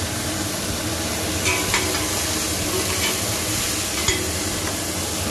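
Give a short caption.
Beef chunks and ginger slices sizzling in a hot stainless steel pot, with scattered clicks of metal tongs stirring them.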